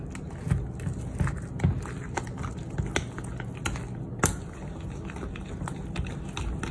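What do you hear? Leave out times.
Plastic chopsticks beating thick pancake batter in a glass mixing bowl: rapid, irregular clicking and tapping against the glass with soft wet stirring, and a few sharper knocks now and then.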